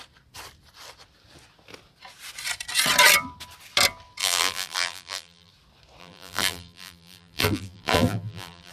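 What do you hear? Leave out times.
Rocks being reset by hand in a dry-stacked stone catch basin: a run of irregular sharp knocks and scrapes of stone on stone and on wet clay.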